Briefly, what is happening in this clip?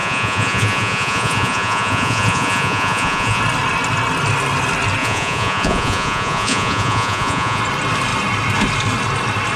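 Kitchen tap running steadily, splashing over a stainless steel sprouter of popcorn shoots into a stainless steel sink as the shoots are watered.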